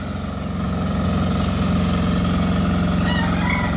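Hand tractor (turtle tiller) engine running steadily, working hard as the machine churns through very soft, waterlogged paddy mud. It grows a little louder during the first second.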